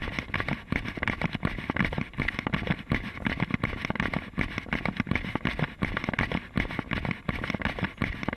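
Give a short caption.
Continuous crackling and clicking from a camera jostled with every stride of a runner on a grass and dirt trail, mixed with footfalls.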